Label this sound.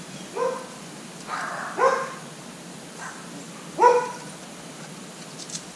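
dog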